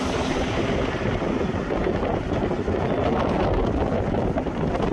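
Wind rushing over the microphone of a phone held in a moving vehicle, with road noise, getting louder about three seconds in.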